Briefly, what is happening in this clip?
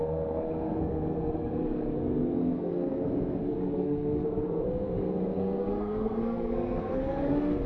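Yamaha FZ1's inline-four engine running under way.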